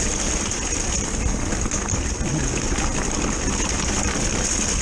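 An electric mountain bike rolls fast down a loose gravel forest track. Its tyres crunch and rumble over the stones and the bike rattles, with a sharp knock about two seconds in, over steady wind buffeting on the handlebar microphone.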